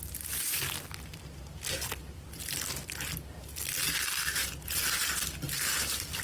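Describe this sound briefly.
Hands pressing and kneading slime, making crunchy, crinkly squelching noises.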